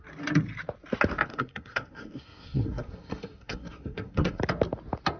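Camera handling noise: a run of irregular clicks, knocks and rubbing as the handheld phone is moved about and brushed against the truck's body.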